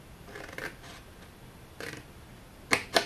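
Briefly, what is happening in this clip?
Scissors cutting through a sheet of paper card: faint rustles of the card being handled.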